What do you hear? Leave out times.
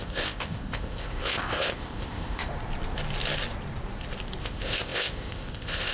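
Plastic slices of a Meilong 10x10 cube being turned by hand: a faint, irregular run of clicks and scraping slides as the layers are moved through the OLL parity algorithm.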